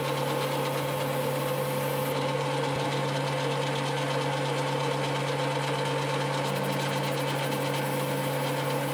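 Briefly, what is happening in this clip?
Metal lathe running steadily with a steel roller blank spinning in its chuck: an even mechanical hum that holds at one pitch throughout.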